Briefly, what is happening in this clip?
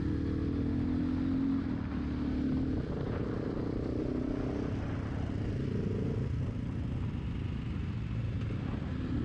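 A motorcycle engine running at a steady road speed, heard from the rider's own bike with wind noise on the microphone. The engine note rises and falls a few times with the throttle.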